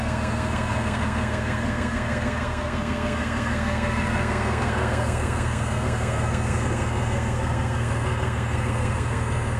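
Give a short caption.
A vehicle engine idling steadily close by.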